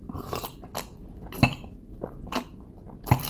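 Close-miked mouth sounds of cola being drunk from a glass mug: a quiet string of separate gulps and wet clicks, about seven or eight, irregularly spaced.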